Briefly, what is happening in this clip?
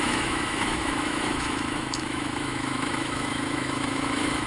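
Honda ATC 250ES Big Red three-wheeler's air-cooled single-cylinder four-stroke engine running steadily as it is ridden, heard from the rider's helmet.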